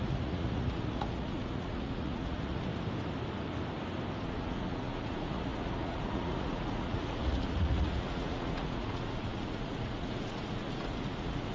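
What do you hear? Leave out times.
Steady heavy rain of a summer thunderstorm.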